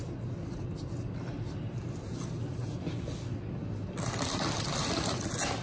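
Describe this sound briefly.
Gloved hands setting vanilla wafer cookies into a glass baking dish, with soft handling sounds over a low steady hum.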